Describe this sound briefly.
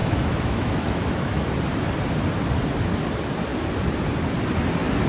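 Rough sea surf breaking on a rocky shore below: a steady rushing noise with no separate wave crashes standing out.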